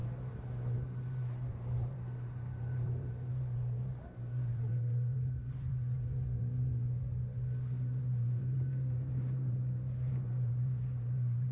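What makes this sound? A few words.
boat engine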